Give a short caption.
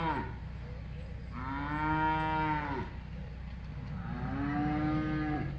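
Cattle mooing over and over.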